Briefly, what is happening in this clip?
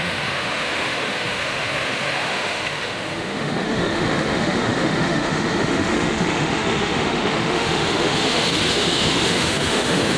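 Rushing water of a small waterfall and rocky stream, a steady rush of whitewater over boulders.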